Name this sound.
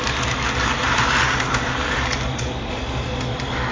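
model train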